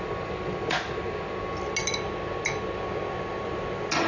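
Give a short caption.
A steady hum with a thin high whine, from the induction hob running, under sharp clinks of kitchenware.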